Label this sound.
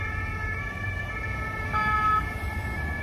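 police siren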